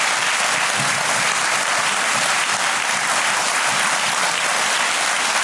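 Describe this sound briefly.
Studio audience applauding, an even, dense clapping.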